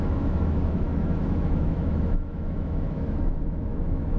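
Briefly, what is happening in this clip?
DAF DB250 double-decker bus's diesel engine idling.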